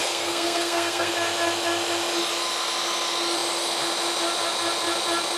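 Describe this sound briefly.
Plunge router running up to speed and cutting steadily as it is worked round a dog hole through a template, taking a further cleaning pass to true up the hole.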